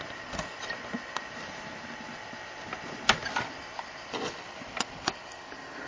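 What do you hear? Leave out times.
Scattered clicks and knocks from hands working the plastic chassis and main circuit board of a Sony SL-5000 Betamax VCR as the board is raised, over a steady faint high whine.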